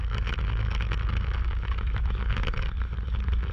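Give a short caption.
Motorcycle ridden on the road, heard from the bike itself: the engine running under way with heavy wind rumble on the microphone, steady throughout.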